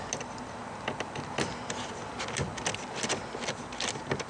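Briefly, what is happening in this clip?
Scattered light clicks and small metallic clinks as a Phillips screwdriver is worked by hand in the screws of a steel door-handle reinforcement bracket.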